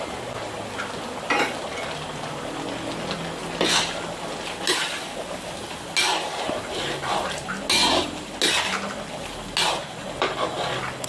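Metal ladle stirring a thick chicken-and-vegetable cream stew in a steel wok. It scrapes and knocks against the pan at irregular moments, about ten times.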